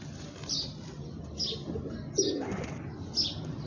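A small bird chirping, a short high chirp about once a second. About two and a half seconds in, a brief lower sound with a rustle.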